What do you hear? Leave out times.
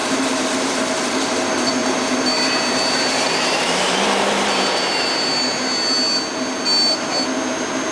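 Mazak Integrex 200SY CNC mill-turn centre running, a loud steady machine hum with a thin high whine that comes and goes.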